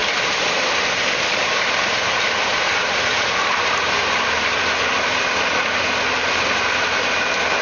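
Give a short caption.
CBI 5800 wood grinder driven by the Scania R620's V8 truck engine, running steadily under load as it grinds forestry slash and branches fed in by a crane grapple.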